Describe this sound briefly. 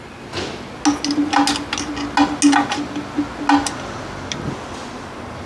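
Broken connecting-rod pieces clinking against metal inside the seized air compressor's opened crankcase.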